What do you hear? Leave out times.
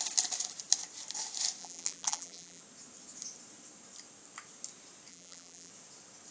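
Small chunks of leftover candle wax dropped into a small glass votive holder, clicking and rattling against the glass.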